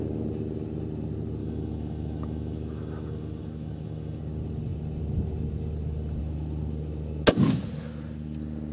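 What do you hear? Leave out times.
A steady low engine hum.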